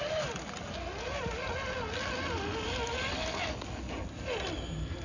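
Traxxas TRX-4 RC crawler's stock brushed electric motor and gearbox whining as it crawls, the pitch wavering up and down with the throttle and sliding down a little past three and a half seconds in.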